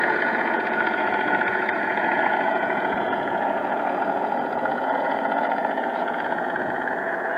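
Simulated piston-engine sound from the ESS engine-sound speaker on an electric Carbon Z T-28 RC model plane, running steadily as the plane taxis and getting fainter near the end as it moves away.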